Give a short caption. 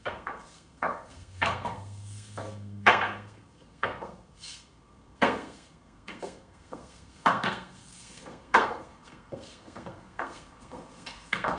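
Long, thin wooden rolling pin (oklava) rolling yufka dough over a glass tabletop.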